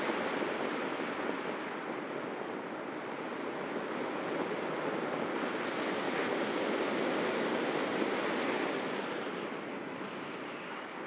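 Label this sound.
wind noise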